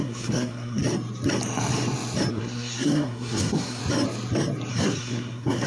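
Steel pulling adapter being turned by hand onto the threaded spindle of a slide hammer: light, irregular metal clicks and scrapes as the threads engage.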